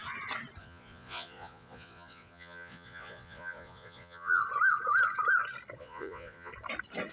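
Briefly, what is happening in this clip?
An animal calling.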